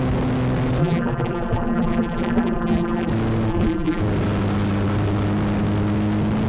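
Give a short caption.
Electric motor and propeller of a GWS Focke-Wulf 190 radio-controlled foam model plane in flight, a steady pitched drone over rushing noise.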